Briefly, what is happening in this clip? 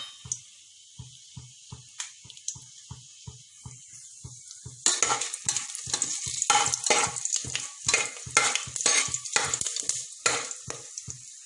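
Whole spices (bay leaf, cloves, star anise) sizzling and crackling in hot ghee and oil in a pressure cooker.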